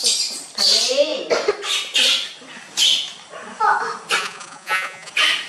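Soft voice sounds: a run of short breathy, hissing bursts about once a second, with a brief wavering pitched call just after the start.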